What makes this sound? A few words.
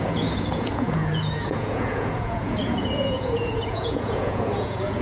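birds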